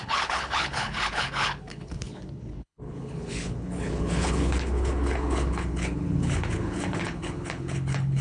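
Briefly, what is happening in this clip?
Hand file rasping back and forth over the freshly hacksawn edge of a cycle pump's thin metal barrel in quick strokes, deburring it so the rubber washer inside won't be cut.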